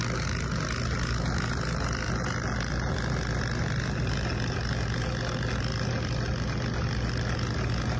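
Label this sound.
hair trimmer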